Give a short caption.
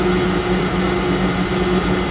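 Egg incubator's fan motor running with a steady low hum.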